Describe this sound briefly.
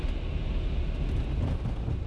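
Airbus A320 rolling out on the runway just after touchdown, heard from the cockpit as a steady low rumble of engines and wheels.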